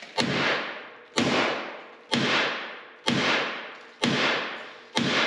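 Hammer blows on a rusted-in bolt in a snowmobile ski spindle, about one a second, each ringing out on the metal. Just before the end a cordless power tool starts running steadily and loudly.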